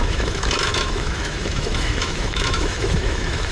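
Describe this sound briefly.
Trek FX2 hybrid bike riding over a rough dirt trail: tyres crackling over the ground under a low rumble.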